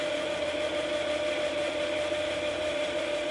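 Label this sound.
drill press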